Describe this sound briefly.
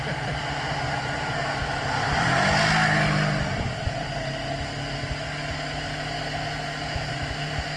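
Side-by-side UTV engine running as it drives along a snowy trail, heard from inside the open cab.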